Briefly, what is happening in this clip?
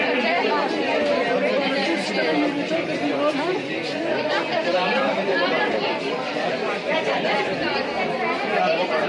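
Chatter of many people talking at once in a crowded, large indoor hall, with no single voice standing out and no sudden sounds.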